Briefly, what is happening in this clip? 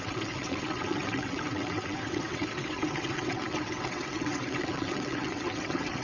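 Steady trickling, running water without a break.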